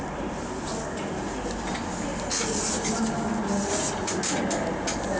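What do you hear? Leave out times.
Inside a Class 319 electric multiple unit running slowly into a terminus platform: steady low rumble of the wheels and running gear.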